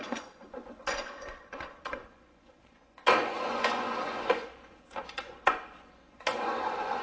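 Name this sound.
milling machine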